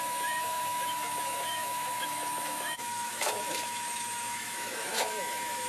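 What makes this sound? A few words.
vacuum cleaner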